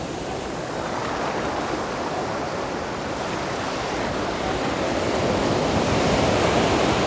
Yilan County, Taiwan - the waves
Sound of the waves, In the beach, Hot weather
Zoom H6 MS+ Rode NT4
Zhuangwei Township, Yilan County, Taiwan, 26 July 2014